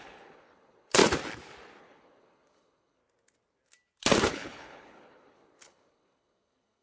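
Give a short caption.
M240B 7.62 mm machine gun firing about six short bursts, each trailing off in a long echo.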